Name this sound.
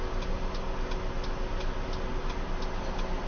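ticking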